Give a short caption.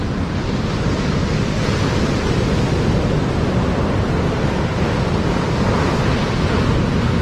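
Ocean surf breaking and washing up a sandy beach in a steady rush.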